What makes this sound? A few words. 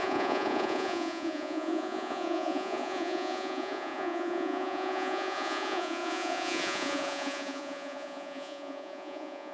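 race car engine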